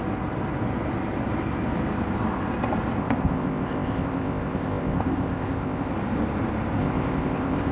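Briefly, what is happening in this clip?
Steady outdoor background noise, mostly a low rumble.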